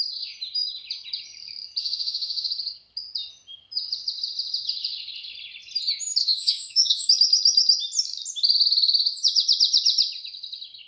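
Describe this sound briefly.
Birds chirping and singing in repeated bursts of fast, high trills.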